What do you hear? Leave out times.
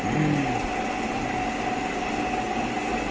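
A man drinking lassi from a plastic cup.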